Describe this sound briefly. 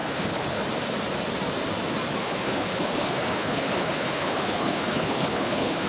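A mountain river in flood after heavy rain, muddy water rushing over rocks and a waterfall in a steady loud rush.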